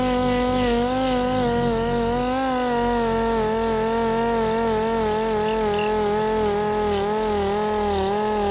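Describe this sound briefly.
Air-powered random-orbital sander running with a steady whine as it sands old paint off a car's steel roof pillar. Its pitch dips and wavers slightly as it is pressed into the panel.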